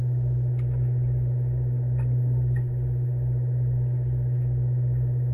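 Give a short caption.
Boat's engine running at idle.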